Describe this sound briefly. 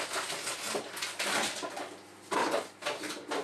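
Kitchen handling sounds: irregular clinks and knocks of dishes and utensils being moved about.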